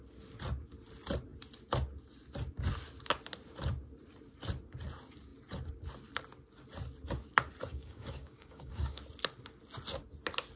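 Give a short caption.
Snoop Slimes' Froggy Freeze Sorbet slime being stretched, folded and pressed by hand, making a dense, irregular run of small sticky crackles and pops over a soft low squishing.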